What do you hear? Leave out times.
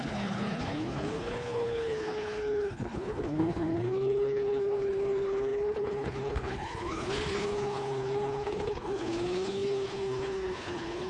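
Drift cars' engines revving hard, pitch sweeping up and down with each throttle stab and shift, over tyres squealing and skidding.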